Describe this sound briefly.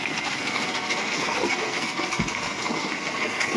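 A small engine on an outrigger fishing boat running steadily, with a few light knocks on top.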